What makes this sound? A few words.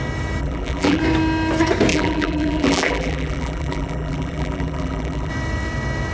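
stamping press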